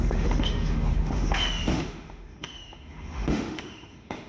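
Street fireworks going off: a dense crackle of firecrackers for about the first two seconds, then separate sharp bangs, with crowd voices underneath.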